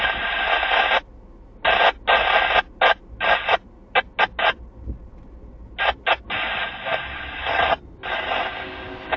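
Railroad radio scanner breaking squelch in bursts of static and unreadable transmission that cut on and off sharply: one long burst at the start, then a string of short choppy ones and two longer bursts near the end.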